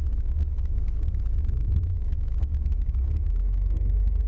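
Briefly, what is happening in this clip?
Cabin noise inside a vehicle driving on a wet road: a steady low rumble of engine and road noise.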